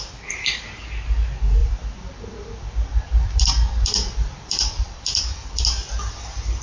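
Computer mouse button clicks: a pair about half a second in, then a run of five about half a second apart, and one or two more near the end, over a faint low hum.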